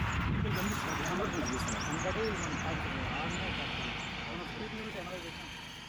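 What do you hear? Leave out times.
A vehicle passes on the highway.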